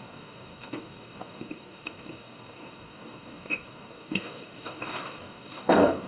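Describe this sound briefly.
A metal fork clinking and scraping against a ceramic bowl of risotto, with chewing.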